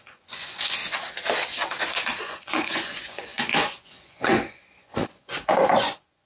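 Rustling, clicks and light knocks as a plastic oil bottle and a plastic funnel are handled and the funnel is set into the engine's oil filler neck. The sound cuts off to dead silence about six seconds in.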